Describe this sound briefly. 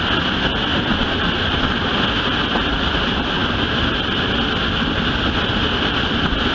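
Steady running noise of a rail vehicle travelling along the track, an even low rumble with a constant high hiss over it.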